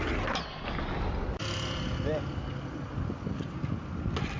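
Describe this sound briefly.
A BMX bike's sharp landing impacts on concrete.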